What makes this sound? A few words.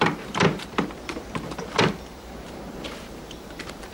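carriage door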